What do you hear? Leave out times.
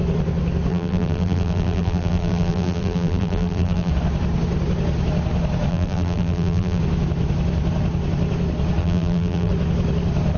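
A boat's engine running steadily, a loud low drone heard from on board while under way.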